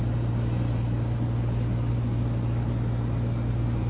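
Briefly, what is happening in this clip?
A steady low mechanical hum over an even hiss, unchanging throughout.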